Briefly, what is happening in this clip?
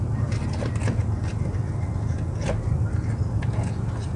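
Small clicks and rustles of plastic wiring and a connector being handled, from an LED headlight bulb kit.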